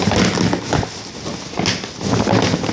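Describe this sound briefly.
Thin plastic bag rustling and crinkling in irregular bursts as it is pulled open and handled.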